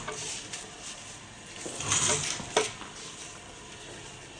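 Two short scratchy strokes of a corded hot razor drawn through damp hair: one right at the start, the other about one and a half seconds in, ending with a sharp click.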